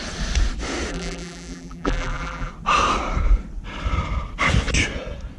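A person breathing heavily: several loud breaths and gasps, one after another.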